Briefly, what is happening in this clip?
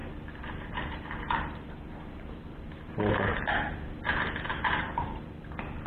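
Russo-European Laika puppy eating dry kibble from a stainless steel bowl: irregular crunching and clicking.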